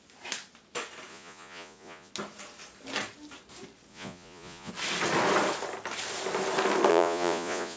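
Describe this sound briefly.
Chunks of chopped charcoal clinking and rattling against each other in scattered clicks. There are three long spells of dense rattling and scraping as the charcoal is scooped with a plastic scoop and worked across a wooden sorting screen.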